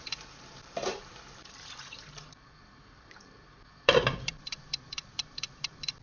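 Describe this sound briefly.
A clock ticking quickly in two short runs, each begun by a knock.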